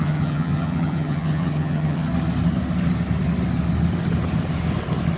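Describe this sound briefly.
Kubota DC70 combine harvester's diesel engine running steadily as it harvests rice in soft, muddy ground.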